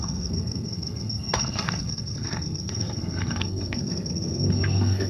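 Steel scissors snipping through the sealed cardboard end of a small box, a few short sharp cuts and rustles with a louder cluster near the end. A steady high insect trill runs underneath.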